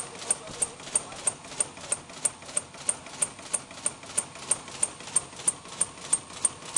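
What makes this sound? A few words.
punch press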